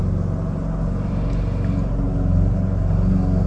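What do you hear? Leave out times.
A steady low hum and rumble with no clear change.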